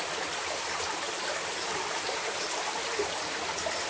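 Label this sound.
stream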